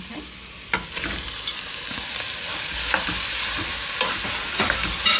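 Raw cubed chicken breast going into vegetables sautéing in butter and oil in a metal pressure cooker pot: a frying sizzle that grows louder from about a second in, with several sharp clinks and scrapes of the fork and spoon against the pot as the chicken is pushed in and stirred.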